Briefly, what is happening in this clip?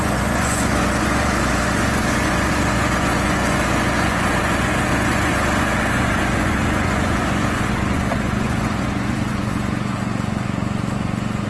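Norwood HD36 hydraulic bandsaw mill running steadily as it saws a large log.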